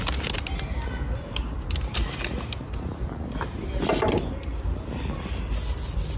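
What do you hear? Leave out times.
A tissue rubbing and wiping over a plastic air filter housing frame from a Nissan Qashqai.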